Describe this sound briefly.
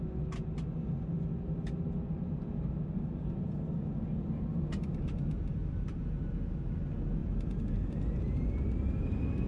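Airbus A320 jet engines heard from inside the cabin, first at a steady idle whine.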